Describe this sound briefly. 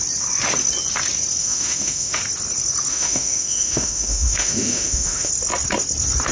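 A steady, high-pitched chorus of insects droning, with irregular footsteps on a concrete footpath.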